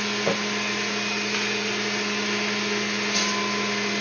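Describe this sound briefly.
Electric juicer's motor running steadily at speed with a high whine as spinach is pushed down its feed chute. A few sharp knocks come through.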